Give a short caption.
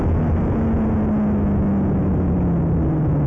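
Snowmobile engine running at a steady cruising pitch under a heavy rushing noise of wind and track.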